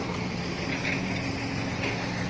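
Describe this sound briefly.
Case Super L backhoe loader's diesel engine running steadily, a constant low hum, with three short sharp clicks over it.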